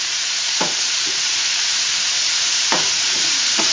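Ground venison and chopped vegetables sizzling in a hot wok, with a wooden spatula scraping and knocking against the pan a handful of times as the food is stirred.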